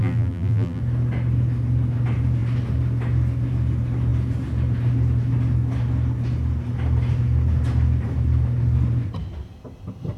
Soundscapes > Other
This is a stereo recording of the engine of a 2013 Subaru 2.5L outback during a drive. MixPre 3ll and two Audio Technica ES943/C microphones were used to record the audio.